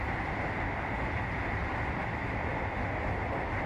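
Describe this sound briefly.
JR West 223 series electric train running along the track, heard from inside just behind the cab: a steady, unbroken rumble of the wheels on the rails, with a constant high-pitched tone over it.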